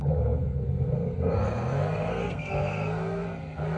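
Car engine revving, then from about a second and a half in a Ford Mustang GT's V8 revs hard through a burnout, its spinning rear tyres squealing on the asphalt.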